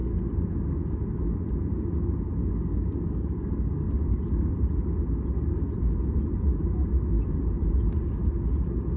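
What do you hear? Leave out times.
Cabin noise inside a Boeing 737-800 taxiing: a steady low rumble from its CFM56-7B engines at taxi power and the wheels rolling on the taxiway, with faint thin engine tones above it and an occasional light knock.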